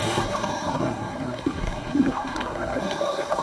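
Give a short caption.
Scuba divers breathing through their regulators, recorded underwater: three long swells of exhaled bubbles, with shorter hisses of inhaling between them.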